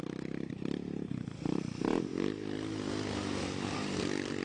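ATV (quad) engine revving hard in uneven bursts as it spins donuts in the mud, then settling into a steadier, slightly rising run.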